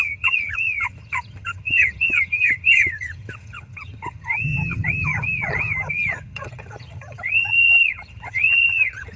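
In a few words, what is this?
puppy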